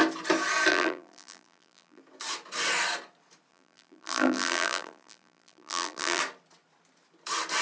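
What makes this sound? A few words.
hand tool on wood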